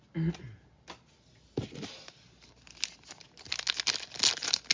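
Foil wrapper of a Pokémon TCG booster pack crinkling and tearing as it is opened by hand, starting about two seconds in and growing busier and louder toward the end.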